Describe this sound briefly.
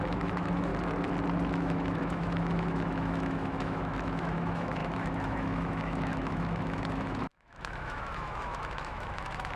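Burning brush crackling with many small pops over a steady engine drone.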